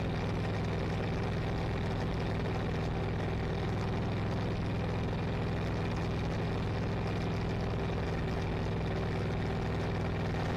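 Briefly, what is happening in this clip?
Loud, steady engine hum and road noise of a car being driven.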